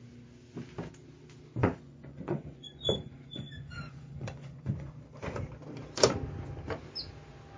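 A metal security door being unlatched and opened by its lever handle: a string of clicks and clunks from the latch and frame, the loudest knock about six seconds in.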